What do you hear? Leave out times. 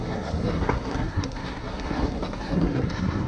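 Wind buffeting the microphone with the rattle and crunch of a bike riding fast over a rough dirt trail, full of small knocks and bumps.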